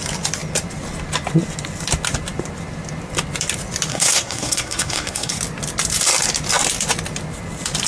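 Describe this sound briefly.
Foil wrappers of 2021 Bowman baseball card packs being torn open and crinkled, in irregular bursts of crackling, with cards handled between them.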